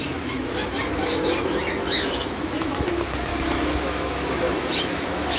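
African grey parrot flapping its wings, with a quick run of wingbeats about halfway through, over a steady background hum and a few short high chirps.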